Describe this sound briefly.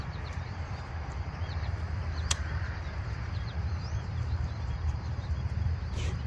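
Outdoor pond ambience: a steady low rumble with faint bird chirps scattered through.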